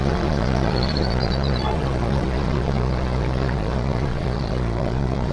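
Narrowboat's diesel engine running steadily, a constant low hum, with a wash of water noise.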